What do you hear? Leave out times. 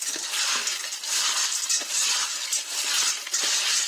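Kitchen tap running onto dried beans in a stainless-steel colander while a hand stirs them to rinse them.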